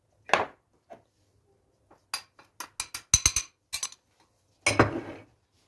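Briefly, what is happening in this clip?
Scattered clinks and taps of a metal spoon and a fine-mesh sieve against a glass mixing bowl while dry ingredients go into the batter.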